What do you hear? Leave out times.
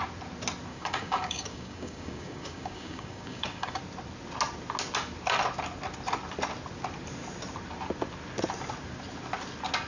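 Irregular plastic clicks and taps as a cuckoo clock's small plastic window door and its lever are handled and snapped into place.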